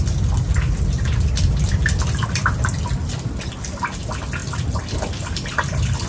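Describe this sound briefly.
Meltwater dripping from icicles on the porch eaves and from ice-coated trees as an ice storm thaws: a dense, irregular patter of many drips and taps over a low steady rumble.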